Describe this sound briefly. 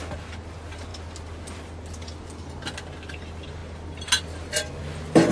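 Small stainless steel kettle set down on the steel top of a wood stove: two light metallic clinks.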